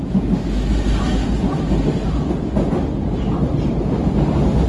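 Osaka Metro 30000 series subway car running at speed through a tunnel, heard from inside the passenger car: a steady, loud rumble of wheels on rail and running gear.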